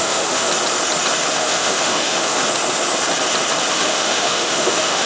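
Steady hiss of steam escaping through the float valve of a COSORI electric pressure cooker's lid as it comes up to pressure, before the float-valve pin pops up and seals.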